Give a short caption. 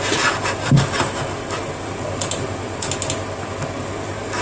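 Scattered light clicks and taps of fingers handling a plastic smartphone.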